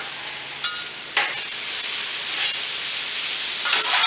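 Sausage, peppers and onions sizzling in oil on a hot flat-top griddle, with a few clicks and scrapes of a metal spatula as the food is turned, about a second in and again near the end.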